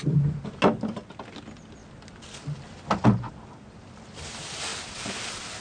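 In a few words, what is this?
knocking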